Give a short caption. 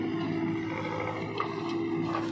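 Diesel engines of a JCB 3DX backhoe loader and a tractor running steadily while loading soil, a continuous drone with a held whining tone that breaks off briefly a few times.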